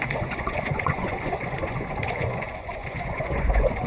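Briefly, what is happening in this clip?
Underwater sound picked up by a camera in its housing.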